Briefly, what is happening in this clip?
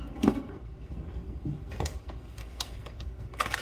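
Kitchen utensils clicking and clinking as they are handled.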